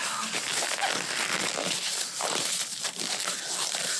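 Oversized blue disposable gloves being pulled onto the hands and stretched, the thin rubbery material rubbing and snapping close to the microphone: irregular rustling with scattered sharp snaps.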